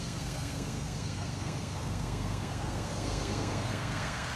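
Steady low engine rumble under a wash of outdoor noise.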